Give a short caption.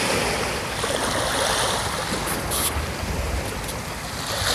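Small waves lapping on a pebble beach.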